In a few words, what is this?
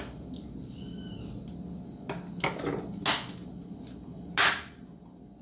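drill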